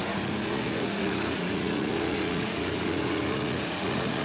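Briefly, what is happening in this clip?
Pro Stock pulling tractor's turbocharged diesel engine at full throttle, dragging a weight-transfer sled. Its pitch rises and dips under the load.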